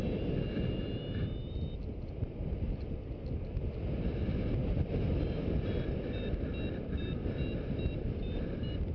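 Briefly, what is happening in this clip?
Steady rumbling wind noise from airflow buffeting the microphone of a camera on a paraglider in flight. Faint short high-pitched beeps come and go above it.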